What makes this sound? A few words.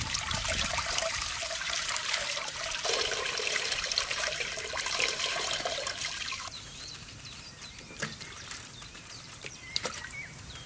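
water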